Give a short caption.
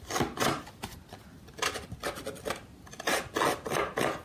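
Card edges being scraped with a handheld edge-distressing tool: many short, irregular rasping strokes with brief pauses between.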